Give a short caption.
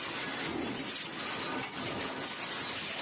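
A hot-forging press line for bolts running: a loud, steady machine din with hiss, broken by scattered metallic clinks and knocks as hot steel blanks are forged and tumble down the chute.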